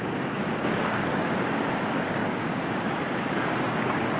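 Steady rush of a fast-flowing river in flood.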